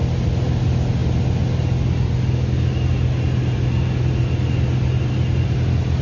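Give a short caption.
A single-engine Cessna's piston engine and propeller droning steadily in cruise, heard inside the cabin.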